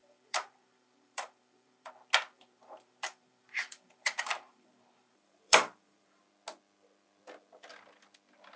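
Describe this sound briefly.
Small magnetic balls clicking and snapping together as strips of them are pushed into place, with sharp clicks scattered throughout.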